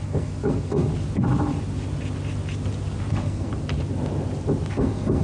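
Scattered small taps and knocks of a paintbrush and craft materials being handled on a table while string glued to a cardboard block is painted; the sharpest knock comes about one and a half seconds in, with a few more near the end, over a steady low hum.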